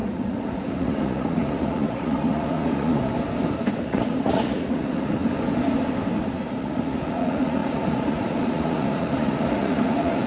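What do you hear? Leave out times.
Bicycle rolling fast downhill on pavement: a steady tyre hum.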